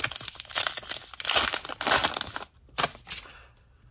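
Foil trading-card pack wrapper being torn open and crumpled by hand: about three seconds of sharp crinkling and crackling, loudest in the middle, then it stops.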